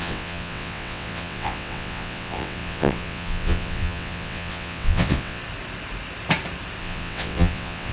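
Scattered light clicks and taps from a cardboard trading-card box and foil pack being handled and set down on a tabletop, with soft low thumps about three and a half and five seconds in.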